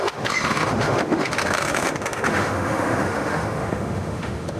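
Skateboard wheels rolling on concrete with a steady rumble, with a few sharp knocks from the board, near the start and again near the end.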